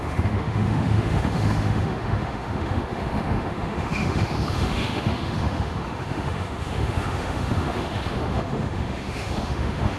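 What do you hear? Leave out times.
Riding a motorcycle through town traffic: steady wind noise on the microphone over the engine and the surrounding vehicles.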